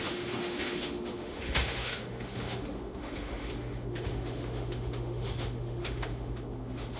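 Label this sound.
sprinkling topping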